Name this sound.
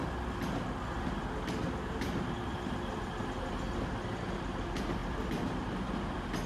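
diesel train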